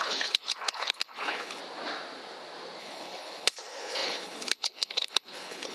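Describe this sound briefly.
A run of sharp clicks over a steady hiss.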